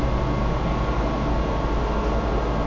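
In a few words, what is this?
tattoo laser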